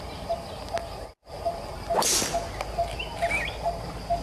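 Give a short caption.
A golf tee shot hit with a 3-wood.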